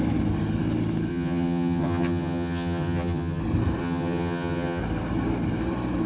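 Motor vehicle engine running steadily at an even, low pitch, with a steady high-pitched whine above it and a few faint clicks.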